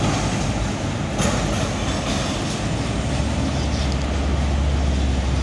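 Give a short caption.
Three CC 202 diesel-electric locomotives approaching in the distance.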